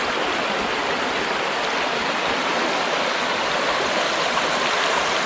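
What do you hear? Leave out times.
Rain-swollen creek running high, a steady, even rush of flowing water.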